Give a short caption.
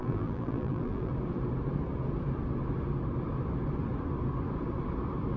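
Inside a carriage of an MTR West Rail Line train running at speed through a tunnel: a loud, steady running noise from wheels, rails and motors, with a constant low hum.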